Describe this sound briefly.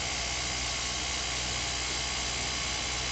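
Excavator-mounted hydraulic rock drill hammering a hole into granite: a loud, steady percussive rattle over the excavator's engine.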